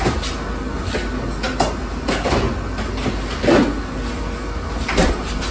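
Scattered light knocks and clacks of household things being handled and set down, with two sharper knocks about three and a half and five seconds in.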